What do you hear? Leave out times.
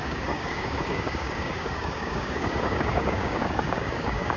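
Heavy wind buffeting on a phone's built-in microphone while riding a motorcycle, with a steady engine and road rumble underneath. A faint high whine that wavers slightly in pitch runs through most of it.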